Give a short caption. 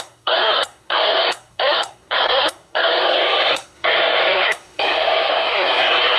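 Ailunce HA2 handheld ham radio's speaker hissing static on the NOAA weather channels, in a dozen or so short bursts that cut on and off with brief silences between. No weather broadcast comes through, which suggests the station is not being received here.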